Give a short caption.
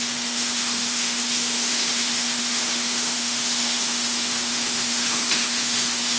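Heavy rain falling steadily on a pickup truck, roofs and pavement, an even hiss with faint scattered patters. A faint steady hum runs underneath.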